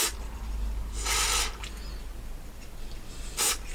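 Aerosol contact cleaner sprayed in three short hisses onto the radio's turning control: one at the start, a longer one about a second in, and a brief one near the end. It is being applied to clean a control that crackles when turned.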